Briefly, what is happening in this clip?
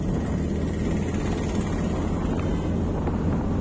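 TVS Ntorq 125 scooter's single-cylinder engine running at town speed, with steady engine hum and road noise while riding.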